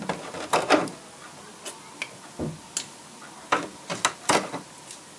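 Irregular clicks, knocks and rattles of a freezer's wire rack and frozen food packages being handled by a small child, in scattered clusters with the loudest about a second in and around four seconds in.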